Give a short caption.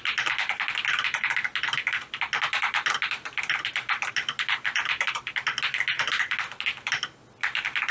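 Steady fast typing on a mechanical keyboard fitted with Gateron Baby Kangaroo tactile switches: a dense run of keystroke clacks with a few short pauses.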